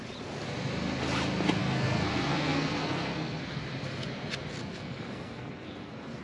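A motor vehicle passing by: its engine sound grows over about two seconds, peaks, then fades away. A few faint clicks follow near the end.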